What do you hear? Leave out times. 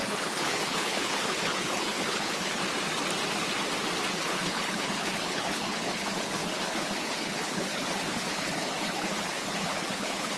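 Rocky mountain stream rushing steadily over small cascades between boulders.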